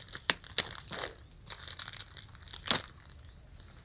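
Plastic grow bags of oyster mushroom substrate crinkling and crackling under a hand as they are handled. There are quick sharp crackles in the first second or so and a louder one about three seconds in.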